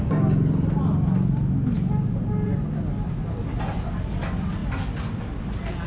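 Street traffic heard through an open storefront: a vehicle engine runs close by, loudest in the first two or so seconds and then fading, over a background of voices.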